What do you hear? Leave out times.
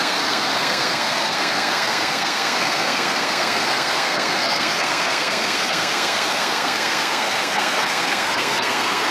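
Large river waterfall: a heavy volume of water pouring over a rock ledge into a foaming pool, a loud, steady rush that does not change.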